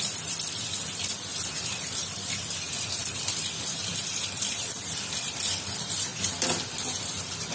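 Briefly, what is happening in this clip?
Kitchen tap running steadily into a stainless-steel sink as guavas are rinsed under the stream.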